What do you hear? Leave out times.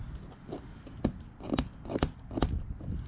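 Hands handling a copper head gasket: irregular sharp clicks and crinkles as fingers work a steel fire ring out from under its plastic film, over a low rumble.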